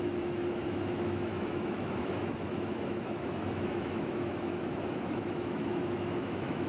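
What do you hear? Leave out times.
Overhead car wash dryer blowers running, a loud even rush of air with a steady hum underneath.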